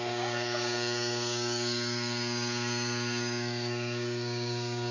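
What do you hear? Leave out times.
Steady electric motor hum at one constant pitch, from the pump flushing water through a bus's air-compressor delivery pipe.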